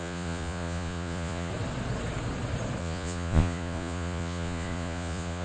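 Steady rumble of a motor vehicle running close by, with one sharp thump a little past the middle.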